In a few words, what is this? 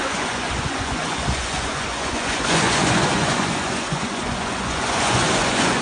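ocean waves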